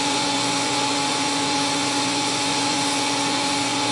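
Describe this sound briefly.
TIG welding arc on carbon steel pipe during a laywire root pass, hissing steadily without a break, with an even hum of two steady tones underneath.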